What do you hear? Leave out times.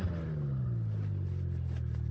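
Yamaha 998 turbo three-cylinder snowmobile engine idling.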